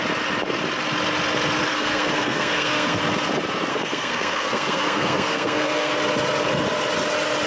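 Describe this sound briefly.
Tractor engine running as it passes close, pulling a finger-wheel rake that rows up cut hay.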